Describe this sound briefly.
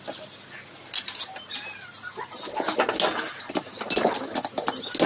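Hand tools, bolts and small metal parts clicking, tapping and clinking irregularly against a motorcycle engine's crankcase as its side cover is unbolted and taken apart.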